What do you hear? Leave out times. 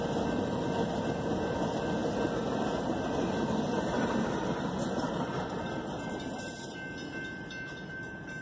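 Covered hopper cars of a BNSF grain train rolling through a grade crossing: a steady rumble and clatter of wheels on rail.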